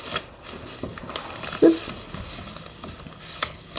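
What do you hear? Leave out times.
Sharpie marker scratching over cardstock in a series of short, faint strokes as it traces an outline.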